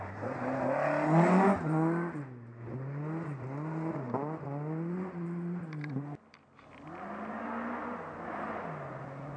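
Distant rally car engine revving up and dropping back over and over as it shifts through the gears on a gravel stage. The sound breaks off abruptly for about half a second about six and a half seconds in, then carries on.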